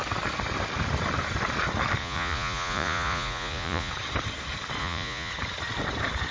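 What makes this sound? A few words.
motorcycle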